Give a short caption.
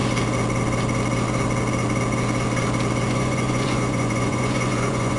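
Steady low hum with fainter higher tones above it, unchanging throughout.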